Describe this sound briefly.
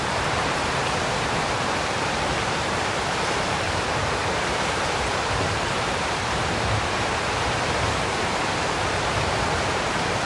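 Floodwater of the Fitzroy River rushing past submerged trees and banks: a steady, even rushing of fast water.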